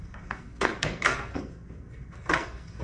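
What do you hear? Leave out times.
Metal-framed folding chairs being folded and handled.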